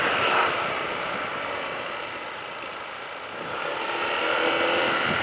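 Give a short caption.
Motorcycle ride on the road: a steady rush of wind over the microphone with the motorcycle's engine and road noise underneath.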